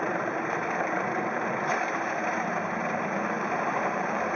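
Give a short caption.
Engine of a heavy tracked military vehicle running steadily close by.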